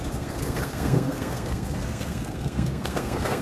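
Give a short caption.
Wind rumbling on the microphone over a steady low hum.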